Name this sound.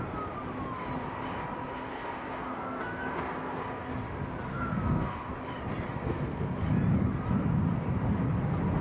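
siren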